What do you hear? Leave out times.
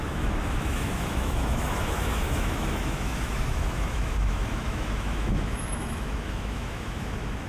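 Steady wash of rain and passing traffic on wet city streets.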